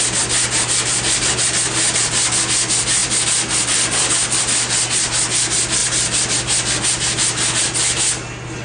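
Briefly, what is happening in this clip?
Hand sanding: a folded sheet of sandpaper held flat under the palm, rubbed quickly back and forth over body filler on an MGB's dog-leg panel.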